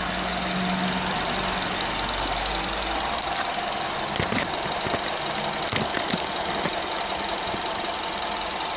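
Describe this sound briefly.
Subaru Legacy 2.0 GT spec.B's turbocharged 2.0-litre flat-four idling.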